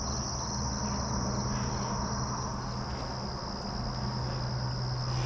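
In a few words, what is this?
insects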